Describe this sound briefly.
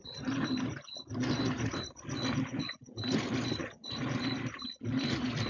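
Whirlpool Vantage 8.5 kg top-load HE washer agitating a load of sheets.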